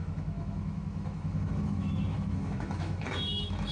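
A steady low motor-like hum throughout, with short high squeaks about two seconds in and again near the end as a small rubber balloon is handled.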